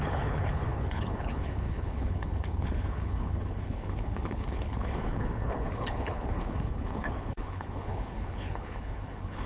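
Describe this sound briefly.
A small fire of dry grass and twigs being lit and tended, with faint scattered crackles and the handling of sticks, over a steady low rumble.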